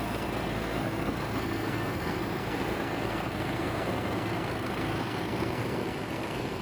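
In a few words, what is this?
engine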